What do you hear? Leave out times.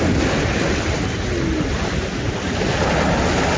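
Sea waves washing and foaming over a rocky shoreline, with wind buffeting the microphone.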